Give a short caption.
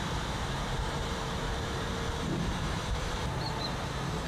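Street traffic noise, with cars passing.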